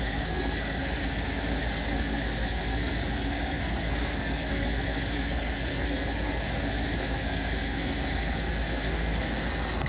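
Classic Ford's engine idling steadily under the open hood. A sharp knock comes about nine and a half seconds in, with a brief dip in level just after.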